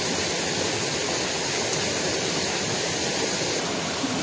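Stream water running steadily over rocks, an even rushing noise.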